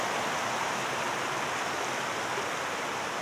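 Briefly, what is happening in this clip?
Water of a small forest waterfall rushing steadily over rocks.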